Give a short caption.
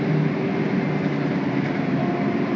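Inside a Scania L113CRB bus under way: its rear-mounted 11-litre six-cylinder turbo CNG engine and ZF automatic gearbox running over road noise, the engine note sliding down and the sound gradually getting quieter.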